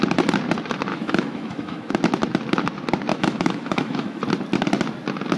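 Aerial fireworks bursting in a dense barrage: rapid crackling and popping, many reports a second, with no let-up.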